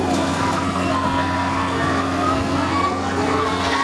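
Fairground thrill ride in motion, its machinery giving a steady low hum, with a mix of unclear voices and drawn-out shouts from riders and onlookers over it.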